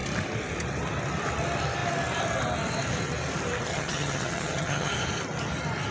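Motorcycle engine running steadily while riding, with steady road and wind noise.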